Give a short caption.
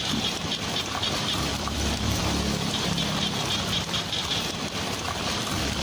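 Heavy rain drumming steadily on a tin roof, a dense even patter.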